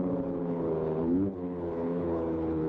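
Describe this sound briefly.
Enduro dirt bike engine running while riding, its pitch rising and falling with the throttle.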